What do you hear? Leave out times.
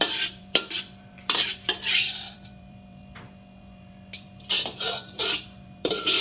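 Paku remudang fern greens sizzling in a pan as they are stirred with a metal spatula.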